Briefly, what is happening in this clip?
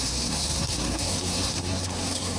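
Stick welding with a 1/8-inch ESAB 7018 electrode at 124 amps on rusty, uncleaned steel.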